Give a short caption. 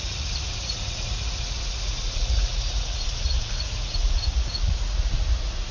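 Wind buffeting the camera's microphone: a low rumble that swells in gusts.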